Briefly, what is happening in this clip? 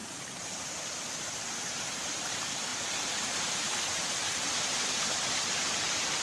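Small stream running down a narrow earth channel.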